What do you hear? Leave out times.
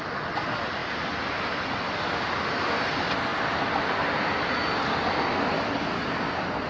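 Amtrak California Zephyr passenger train rolling slowly through a rail yard, heard from a distance as a steady rumble within a continuous wash of outdoor noise.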